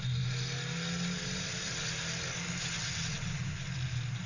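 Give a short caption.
Ford Focus RS engine running hard around a circuit: a steady low drone with wind rushing past, its pitch falling and rising as the car lifts, shifts and accelerates.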